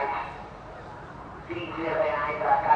Aclimação, São Paulo - Seller from his truck announcing some strawberries
From the window of the flat, recording of a seller of strawberries above the park Aclimaçao, Sao Paulo.
Recorded by a binaural Setup of 2 x Primo Microphones on a Zoom H1 Recorder